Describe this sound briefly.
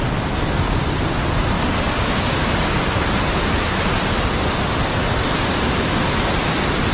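Mountain waterfall torrent rushing through a rocky gorge close by: a steady, loud wash of white-water noise.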